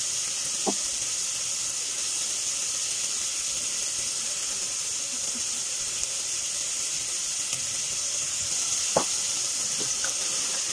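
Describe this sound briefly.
Pork, tomatoes and long beans sizzling and simmering in an aluminium pot.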